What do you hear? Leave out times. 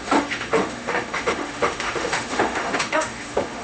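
Dishes and cutlery clinking at a kitchen counter.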